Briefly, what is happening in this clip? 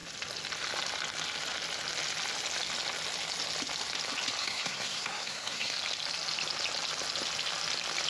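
Cornstarch-dredged sand dab frying in 350–375 °F oil in a cast-iron skillet.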